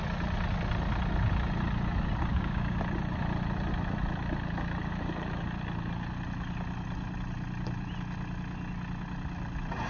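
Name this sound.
tractor engine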